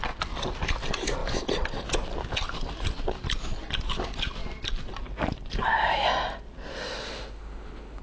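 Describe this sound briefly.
Mouth sounds of eating cooked snails: rapid wet smacking, slurping and chewing, with many sharp clicks.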